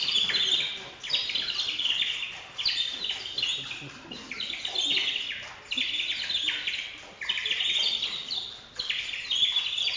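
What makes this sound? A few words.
wind instrument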